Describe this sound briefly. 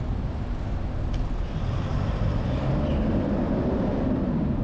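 Road traffic noise mixed with wind rumbling on the microphone of a moving bicycle.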